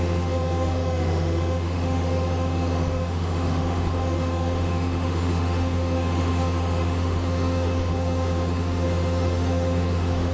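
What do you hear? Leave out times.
John Deere 4700 self-propelled sprayer running steadily under way in the field.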